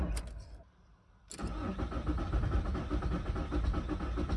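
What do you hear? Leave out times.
VW T4's five-cylinder diesel engine cranking on the starter without catching, heard from the cab, in an even pulsing rhythm.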